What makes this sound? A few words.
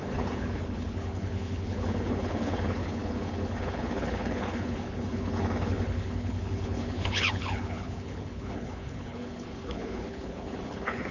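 machinery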